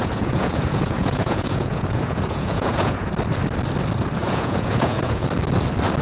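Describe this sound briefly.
Wind rushing over the microphone of a camera riding along at speed, rising and easing in gusts, over the steady noise of road traffic.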